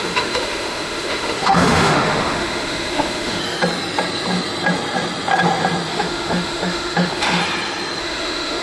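Hand work on a tube filling and sealing machine: a sudden loud rush of noise about one and a half seconds in that dies away within half a second, then a string of light metallic clicks and taps, one of them sharp about five and a half seconds in.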